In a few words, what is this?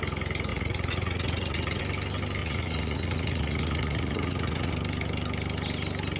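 tractor engine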